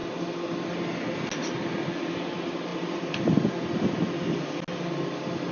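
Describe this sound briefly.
Steady motor hum, as from a running fan, with a few faint clicks and soft low knocks.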